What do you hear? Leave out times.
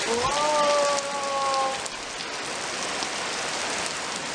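Heavy rain pouring onto wet asphalt and puddles, a dense steady hiss of drops.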